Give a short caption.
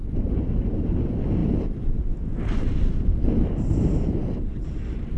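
Wind rushing over the microphone of a camera held out on a selfie stick in paraglider flight.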